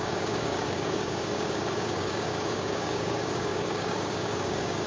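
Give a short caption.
Jiangdong 8 hp single-cylinder diesel engine running steadily at a constant speed, belt-driving a coffee grinder.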